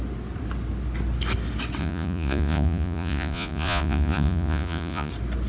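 Stack of hockey trading cards being flipped through by hand, with faint card-on-card sliding and a few soft clicks as cards snap past one another, the sharpest about four seconds in.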